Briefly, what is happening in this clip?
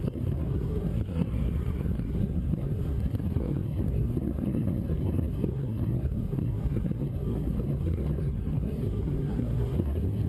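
Motorcycle cruising at a steady speed, heard from its windshield: a steady low rumble of engine and wind rush across the microphone, with no gear changes or revving.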